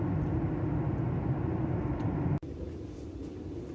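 Steady drone of an airliner cabin in flight: engine and airflow noise. About two seconds in it cuts off abruptly and gives way to a quieter steady hum.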